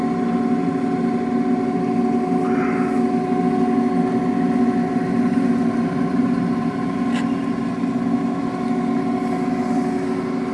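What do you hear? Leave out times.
OMG MB225 double-shaft paddle mixer running.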